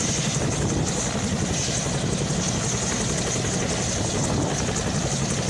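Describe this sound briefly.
Helicopter running close by: a loud, steady rapid rotor chop with a steady high whine over it.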